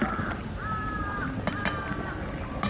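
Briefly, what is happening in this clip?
A few sharp metallic clicks.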